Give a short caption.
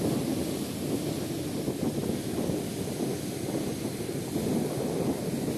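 Ocean surf breaking against a breakwater of concrete tetrapods and rocks, a continuous rush, with wind buffeting the microphone.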